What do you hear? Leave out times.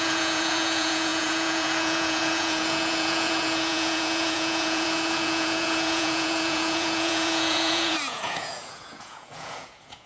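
Hot air gun running, shrinking heat-shrink tubing over soldered wire joints: a steady fan whine over a rush of air.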